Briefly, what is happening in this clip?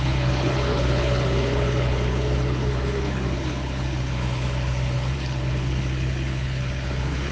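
Diesel engine of a compact earthmoving machine running steadily under work.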